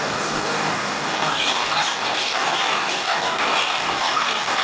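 Rain falling on the street and shop awning, with many close drops ticking, getting louder about one and a half seconds in.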